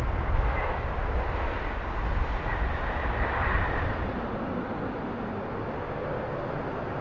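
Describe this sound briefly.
Airbus A350-900 jet airliner landing.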